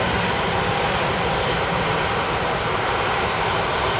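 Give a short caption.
Jet engines of a Boeing 737-800, its CFM56-7B turbofans at taxi power, running steadily with a constant whine over a wide rush of noise.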